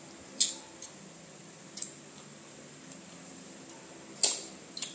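Wet mouth sounds of a child eating ripe mango flesh off the skin, with sharp lip-smacking clicks about half a second in, at two seconds, and twice near the end, the loudest just before the end. A low steady hum runs underneath.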